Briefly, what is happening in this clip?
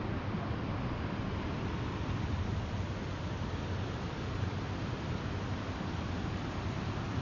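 Waterfall rushing steadily: a constant even wash of falling water.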